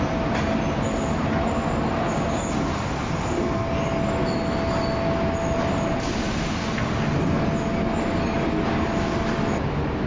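Palletising and conveyor machinery on a sugar-packing line running: a steady loud mechanical din with a steady whine and a thin high hiss. The high hiss drops away near the end.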